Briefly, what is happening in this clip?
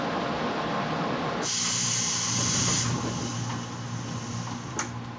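Local commuter train's pneumatic doors closing.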